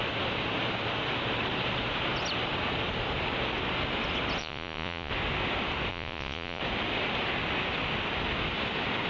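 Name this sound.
eaglet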